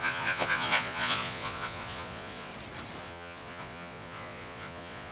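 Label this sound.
dog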